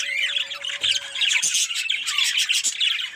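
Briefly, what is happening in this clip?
Budgerigars chattering and squawking, a dense run of quick chirps and warbles.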